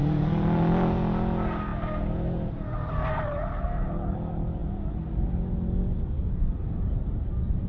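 Autocross car driving the cone course: engine revving up and down through the turns, with tyres squealing, loudest about two and a half to three and a half seconds in. The engine then eases off as the car moves away.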